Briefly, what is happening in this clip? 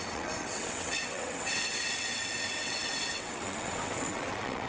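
InterCity 125 (HST) set with Class 43 diesel power cars pulling slowly out past the platform: a steady low diesel hum under the rolling coaches, with high-pitched wheel squeal coming and going.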